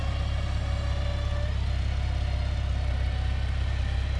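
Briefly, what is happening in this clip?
Jeep Cherokee XJ's engine running steadily.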